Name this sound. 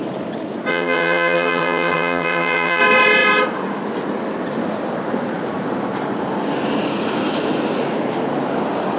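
vehicle horn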